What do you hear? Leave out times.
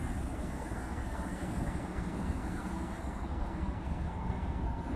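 Wind buffeting the microphone over a steady low rumble of engines.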